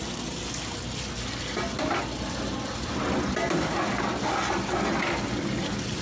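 Filter King fryer oil filtration machine running, its pump sending hot cooking oil splashing from a stainless steel rinse wand into a commercial fryer pot. The wand knocks and clinks against the fryer's metal sides several times, the loudest pair of knocks about three and a half seconds in.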